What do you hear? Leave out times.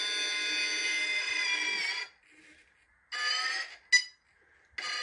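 Holmes Hobbies Revolver brushless motor of an RC rock crawler whining steadily under throttle as the crawler climbs a concrete step.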